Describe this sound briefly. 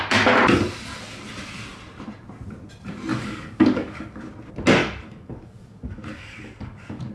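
A ball rolls down a wavy plastic marble-run track and a wooden rail ramp.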